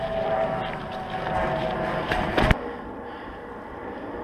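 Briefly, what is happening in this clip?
Wind rushing over the microphone of a camera riding along on a unicycle down a gravel path.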